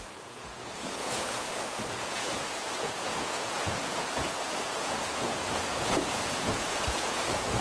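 Open-ocean water rushing and splashing past the hulls of a sailing catamaran under way, with wind buffeting the microphone. It is quieter at first and comes up loud about a second in.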